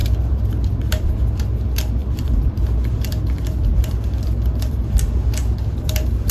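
Phillips screwdriver unscrewing the metal bracket screws that couple a glycol pump to its motor: a string of small, irregular metallic clicks over a low steady hum.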